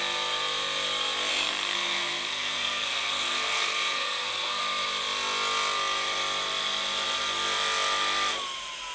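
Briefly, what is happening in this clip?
Benchtop table saw running freely with a steady high whine.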